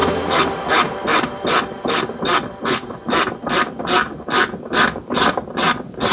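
Hand ratchet wrench worked back and forth in steady strokes, giving a rhythmic run of clicks about three a second, as a fender bolt on a 1999 Chevrolet Lumina is backed out.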